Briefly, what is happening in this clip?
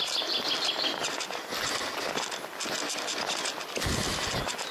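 Footsteps walking along a cracked, weed-grown asphalt track, with small birds chirping in the trees a few times and a couple of low thumps.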